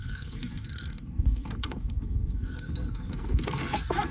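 Fixed-spool fishing reel being cranked in two stretches, retrieving line on a feeder rod, with scattered clicks from handling.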